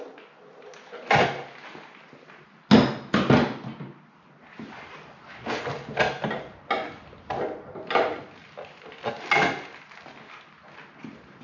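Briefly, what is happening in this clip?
Hand tools and metal motorcycle parts clanking and knocking against each other in irregular strikes, some with a short metallic ring. The work is loosening the rear axle to push the wheel forward and slacken the drive chain.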